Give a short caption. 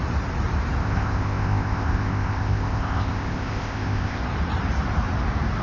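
Steady outdoor city background noise.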